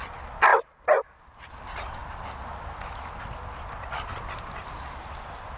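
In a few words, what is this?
dog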